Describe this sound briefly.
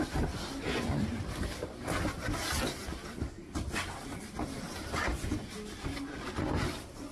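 Cardboard shipping box being opened by hand: irregular rustling and scraping of the cardboard flaps with scattered knocks.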